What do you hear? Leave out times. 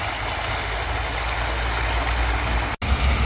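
Steady rush of a shallow, rocky stream with a low, uneven rumble underneath.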